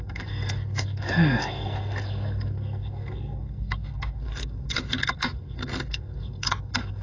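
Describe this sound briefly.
Scattered metallic clicks and taps as a screwdriver-style driver works the housing bolts on a closed aluminium cable-TV line-extender housing, tightening it shut, with a low steady hum underneath.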